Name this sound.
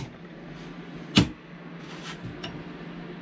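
metal tools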